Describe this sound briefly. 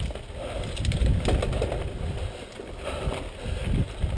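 Mountain bike rolling fast down a dirt singletrack: tyres crunching over loose dirt and stones, with the bike rattling and scattered sharp clicks and knocks over an uneven low rumble.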